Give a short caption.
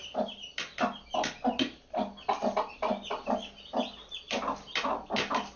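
Broody mother hens clucking in rapid short calls, a food call to their chicks, mixed with sharp taps of beaks pecking at a plate.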